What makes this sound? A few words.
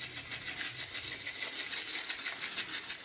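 sprinkle shaker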